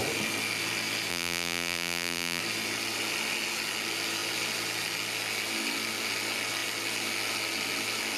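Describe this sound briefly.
Small corded electric orbital polisher running steadily with its pad on a plastic headlight lens.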